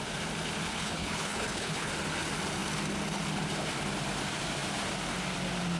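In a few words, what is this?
motorboat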